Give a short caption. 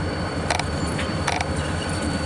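A pair of EMD GP40 diesel locomotives, each with a turbocharged 16-cylinder EMD 645 two-stroke engine, moving past.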